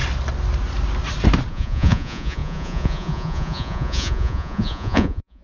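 Strong wind buffeting the microphone in a steady low rumble, with several sharp knocks and clunks, the loudest about a second in. The sound cuts off abruptly about five seconds in.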